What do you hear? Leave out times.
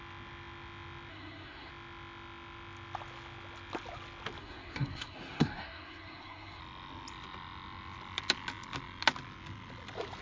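Water splashing and sloshing as a hooked snook thrashes at the surface and is reeled in and lifted from the water.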